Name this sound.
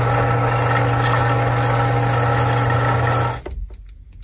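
condensate pump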